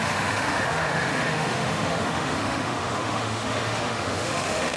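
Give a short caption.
Racetrack ambience: small race-car engines running on the track, mixed with people's voices around the fence and stands.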